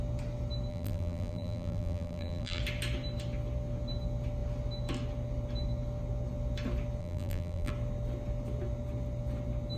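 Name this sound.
pressure switch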